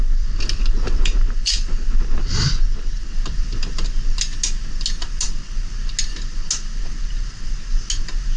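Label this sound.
hand tools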